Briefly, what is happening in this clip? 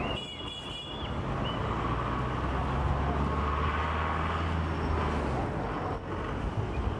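City street traffic: a steady wash of passing cars and scooters.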